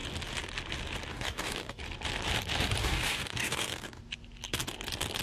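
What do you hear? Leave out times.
Plastic buttons, beads and sequins clattering and rattling against each other as a hand stirs through them in a cloth-lined plastic bowl, close to the microphone.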